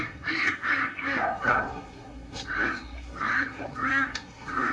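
A duck quacking over and over in a steady run of short raspy calls, two or three a second.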